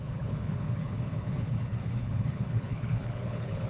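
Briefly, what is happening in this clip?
Caterpillar 950 wheel loader's diesel engine running steadily, heard from inside the cab.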